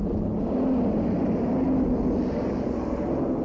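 Engine of Preston Tucker's anti-aircraft armoured car running under load as it climbs a dirt slope: a steady rumbling drone whose hum edges slightly higher, growing louder about half a second in, then cutting off abruptly at the end.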